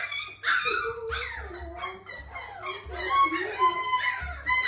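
Six-week-old puppies yipping and whining while they play, several short, high-pitched calls a second from more than one pup, overlapping, with a longer held whine about four seconds in.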